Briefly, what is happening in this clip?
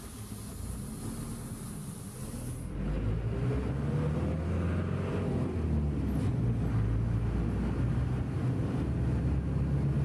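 Minibus engine and road noise droning inside the cabin while driving, the engine pitch stepping and rising as it pulls through the gears.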